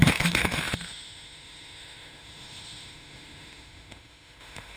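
An action camera tumbling in snow during a fall on skis: a rapid run of loud knocks and scrapes in the first second. A steady hiss of sliding over snow follows.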